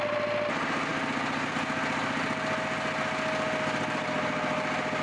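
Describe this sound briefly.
Horizontal diesel engine running steadily under load, driving a three-phase generator on a test run that lights a bulb, with a steady whine over the engine note.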